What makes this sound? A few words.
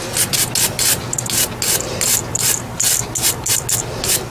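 nail rubbing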